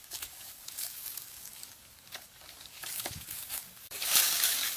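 Twigs and dry branches cracking and snapping as they are hooked and pulled down from trees with long poles, with a loud rustle of leafy branches about four seconds in.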